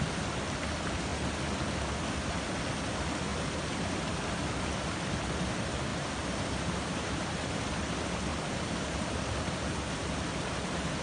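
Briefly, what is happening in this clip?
Mountain stream cascading over rocks and small waterfalls: a steady, even rush of water.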